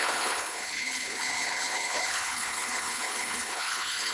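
Small electric motors of a remote-controlled Lego Technic excavator model whining as its arm digs in. The pitch steps to a new level about half a second in, again about halfway, and once more near the end.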